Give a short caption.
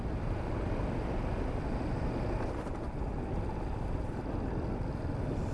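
A motorcycle being ridden at a steady road speed: wind buffets the helmet-mounted microphone over the running of the engine and tyres.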